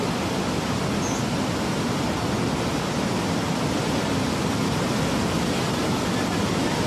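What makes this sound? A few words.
surf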